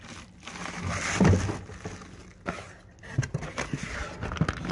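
Cardboard boxes and packing material rustling and crinkling as parts are handled, loudest about a second in, with a few light clicks and knocks of the parts later on.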